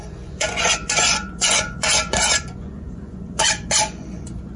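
Metal coconut-milk can clinking and scraping against a nonstick wok as the milk is emptied out: a run of short clinks in the first half, a pause, then two more clinks.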